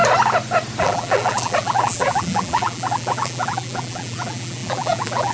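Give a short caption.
Guinea pigs squeaking.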